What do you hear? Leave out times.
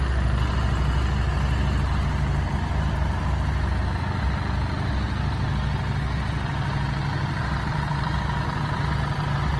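Harley-Davidson Street 750's liquid-cooled V-twin being started.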